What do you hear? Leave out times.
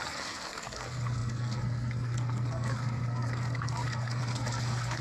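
Twin-tub washing machine's wash tub churning water: the pulsator's motor hums under steady sloshing.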